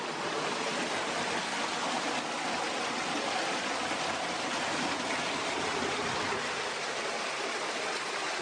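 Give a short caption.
Waterfall pouring into a shallow pool: a loud, steady rush of falling water.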